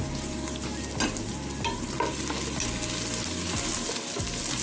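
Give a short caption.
Sliced onion, garlic and ginger sizzling in hot oil in a cooking pot as they are stirred, with a steady frying hiss. A stirring utensil knocks against the pot now and then, giving sharp clicks.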